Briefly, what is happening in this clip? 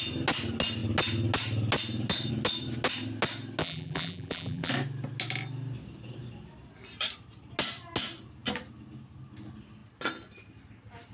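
Hand hammer striking a sugarcane-cutting blade on a small steel anvil. First come scattered single blows.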